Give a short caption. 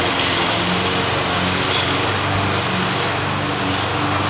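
An engine runs steadily in the background, its level wavering.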